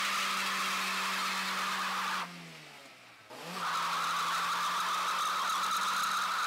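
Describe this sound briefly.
Car doing a burnout: the engine climbs to high revs and is held there while the tyres spin and squeal on the road.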